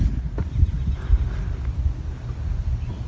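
A few short hollow knocks as a child's shoes climb on the steel track and deck of an old John Deere 450C crawler loader whose engine is not running, under a low rumble of wind on the microphone.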